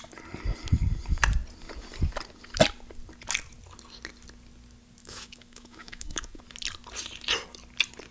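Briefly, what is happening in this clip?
Close-up mouth sounds of rotisserie chicken being chewed: wet chewing, lip smacks and fingers being licked and sucked clean, in irregular clicks and smacks. A few dull low thuds come along the way.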